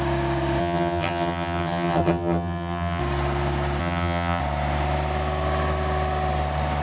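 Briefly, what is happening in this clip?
Heavy diesel equipment engine running steadily.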